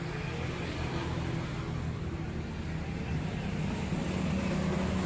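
A motor vehicle's engine running with a low steady hum, growing steadily louder as it draws nearer.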